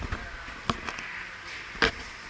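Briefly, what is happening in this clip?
Close handling knocks and clicks on the camera and a paper plate.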